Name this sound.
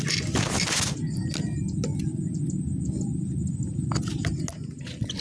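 ding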